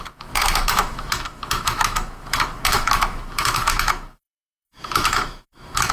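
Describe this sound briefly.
Typing on a computer keyboard.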